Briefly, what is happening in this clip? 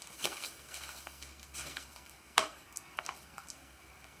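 A small foam roller being worked over a wet topcoat on a glossy tabletop and dipped in a plastic tray: faint, irregular soft rolling and handling sounds with scattered clicks.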